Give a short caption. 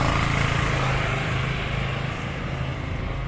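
A motor vehicle passing on the street.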